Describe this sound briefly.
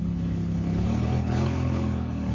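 Can-Am Maverick Sport side-by-side's engine revving up and down in repeated surges while driving through mud.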